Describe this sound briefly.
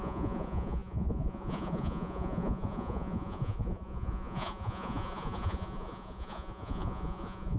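Mountain bike riding fast down a dirt trail, heard through an action camera's microphone: wind buffeting the mic over tyres rolling on dirt and gravel, with frequent sharp rattles and knocks as the bike hits bumps.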